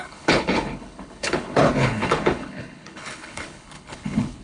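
Thin foam packing sheet rustling and crackling as it is lifted off a socket set in its plastic case, with a loud crackle about half a second in and a louder one near the two-second mark, then smaller rustles.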